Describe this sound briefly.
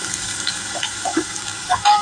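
Mushroom pieces sizzling in hot oil in a kadai, with stirring clicks and a sharp knock against the pan.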